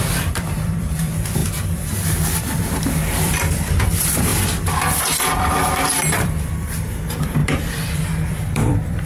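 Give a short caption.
Wooden cabin cupboard doors and drawers being handled: scattered knocks, rubbing and rattles.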